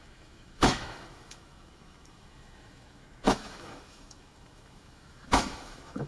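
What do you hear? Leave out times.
A small ground firework firing shot after shot, sending coloured stars into the air.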